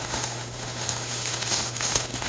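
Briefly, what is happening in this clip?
A clear plastic packaging bag crinkling and rustling as it is snipped open with scissors and pulled apart, with a few sharper crackles as the flexible plastic cutting mats inside are handled.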